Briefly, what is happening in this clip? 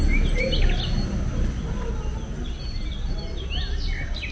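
Forest birds calling: a quick run of about six short, evenly spaced chirps.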